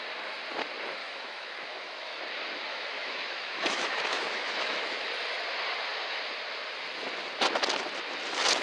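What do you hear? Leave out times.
Airbus A380 jet engines running loud on the runway after landing.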